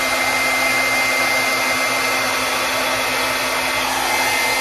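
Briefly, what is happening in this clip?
Handheld hair dryer running steadily, blowing air with a thin high whine from its motor.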